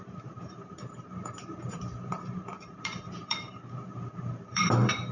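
A utensil stirring a dry flour and cocoa mix in a ceramic bowl, with light clicks and taps against the bowl and a louder clatter near the end. A faint steady hum runs underneath.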